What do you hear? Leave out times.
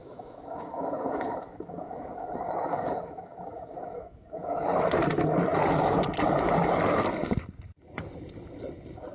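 1/10-scale Axial SCX10 rock crawler crawling in stop-start spurts over sticks and dry leaves, its tires crunching and scraping through the debris, with a faint high whine from the drivetrain.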